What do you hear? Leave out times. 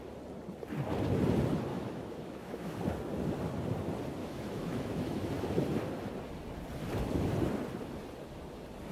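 Wind buffeting the microphone over choppy open sea, with waves rushing and slapping.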